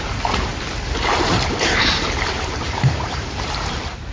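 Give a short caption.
Water splashing and sloshing as a swimmer strokes through pond water. There is a run of irregular splashes from the arm strokes.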